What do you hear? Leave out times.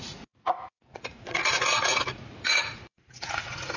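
A run of kitchen-restocking handling sounds: clear plastic bins and lids clicking, tapping and knocking on a stone countertop.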